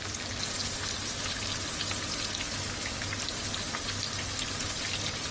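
Eggs and pieces of syglino (salted smoked pork) sizzling in hot olive oil in a frying pan, a steady crackle with many small pops, over a low steady hum.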